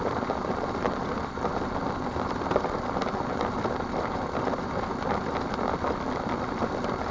Sound effects > Other mechanisms, engines, machines
Rock Tumbler
Tumbler with small stones. Recorded with a TASCAM DR-05X.
Crush, Grind, Stone